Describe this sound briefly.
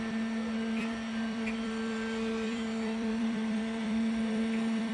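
Homemade CNC router running steadily with a constant hum while its bit carves a block of carving wax, with a few faint ticks along the way.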